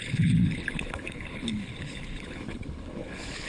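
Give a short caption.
Muffled, steady water noise picked up by a camera held just under the surface of a spring pool.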